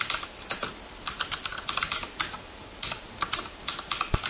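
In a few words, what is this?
keyboard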